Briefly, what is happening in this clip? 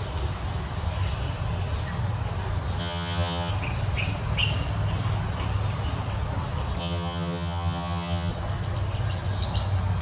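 Steady high-pitched insect chirring.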